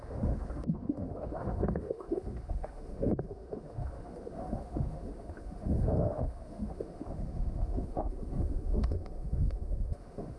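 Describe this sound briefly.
Muffled underwater rumble and sloshing picked up by a submerged camera, water moving against the camera with gurgles and irregular surges.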